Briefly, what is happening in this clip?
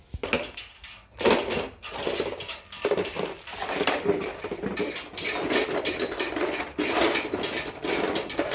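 Irregular clattering and rustling of materials being handled, with many small knocks and clicks.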